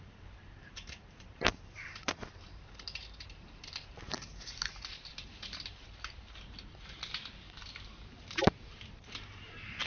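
Hedgehog foraging: faint, irregular crunching, clicking and rustling as it roots and chews among leaves and soil, with two sharper clicks about one and a half seconds in and near the end.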